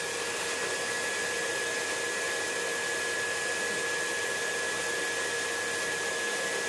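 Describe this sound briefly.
Handheld butane torch on a gas canister burning with a steady hiss, with a thin steady whistle in it, as it heats a copper tube joint.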